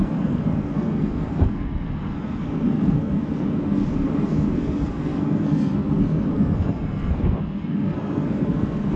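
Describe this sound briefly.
Wind buffeting the microphone, an uneven low rumble, over a steady low hum.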